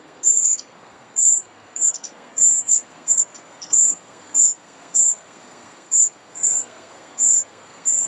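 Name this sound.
wren nestling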